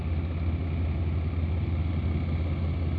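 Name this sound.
diesel locomotive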